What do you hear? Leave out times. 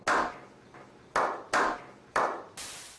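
Four sharp hits, each fading quickly.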